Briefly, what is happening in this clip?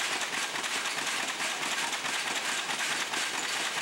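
A steady, rapid clatter of loose paper firecracker tubes rattling on a motor-driven shaking frame, settling into the rows of its slatted grid.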